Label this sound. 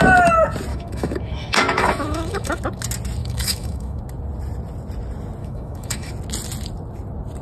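rooster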